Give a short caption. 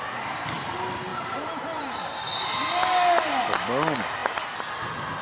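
Indoor volleyball rallies in an echoing gym: the ball being struck, sneakers squeaking on the court, and spectators and players talking and calling out throughout. A few short high whistle blasts come from the referee between points.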